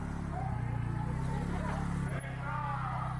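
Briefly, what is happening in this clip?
A small motorcycle engine idling steadily close by, with people's voices calling out over it.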